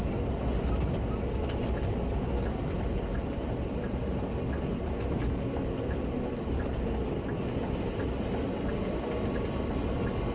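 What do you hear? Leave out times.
Scania OmniLink city bus driving, heard from the driver's seat.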